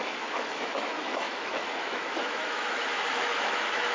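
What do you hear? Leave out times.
Train wheels rolling over the station track, clicking several times over rail joints.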